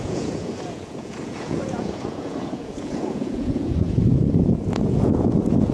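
Wind on the microphone and skis sliding over snow on a downhill run, getting louder over the last two seconds, with a sharp click about four and a half seconds in.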